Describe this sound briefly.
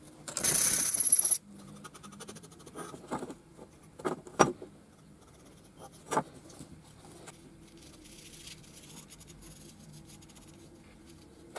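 Round needle file rasping on the edge of a steel knife blank clamped in a vise.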